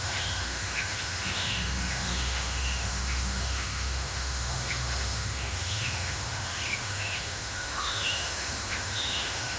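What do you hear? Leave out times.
A flock of caged red-whiskered bulbuls chirping and calling in short, scattered phrases over a steady hiss.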